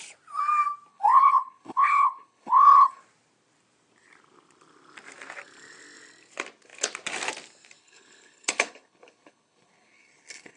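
Four short whistle-like notes, each rising and falling in pitch, about two-thirds of a second apart. Then, from about three and a half seconds in, small rocks rattle and clatter out of a plastic toy dump truck as its bed is tipped up, with a few sharper knocks.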